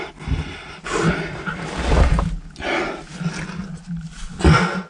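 A person breathing hard and straining close to the microphone, several loud breaths spaced unevenly about a second apart, while crawling through a tight rock passage, with low scraping and bumping of the camera against the rock.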